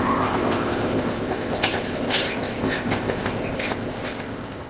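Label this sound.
train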